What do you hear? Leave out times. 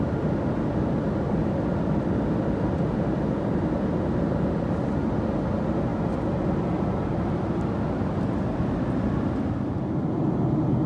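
Steady rushing cabin noise inside a Boeing 737-800 airliner in cruise.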